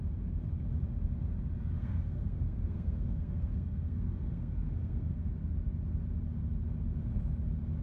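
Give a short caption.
Steady low rumble of tyre and engine noise inside a car cabin while driving on a highway.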